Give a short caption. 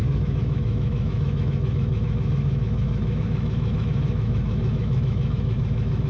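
Twin-turbo big-block Chevy V8 idling steadily, heard from inside the truck's cab, with no revving.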